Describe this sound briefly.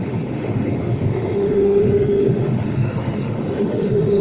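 Jet airliner cabin noise from a window seat in flight: the steady rush of the engines and airflow, with a steady droning hum tone over it.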